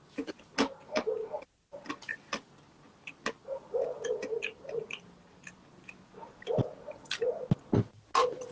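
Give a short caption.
Crunching and chewing of chalk close to the microphone.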